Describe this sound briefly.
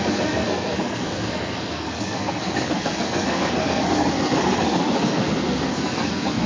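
Freight cars of a long mixed freight train (covered hoppers, a lumber-laden centerbeam flatcar, tank cars) rolling past close by: a steady, loud rumble and clatter of steel wheels on the rails.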